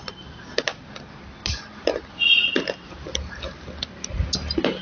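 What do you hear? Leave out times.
Crunching of dry, hard-fired terracotta pot pieces being bitten and chewed: a scattered run of sharp, crisp clicks and cracks.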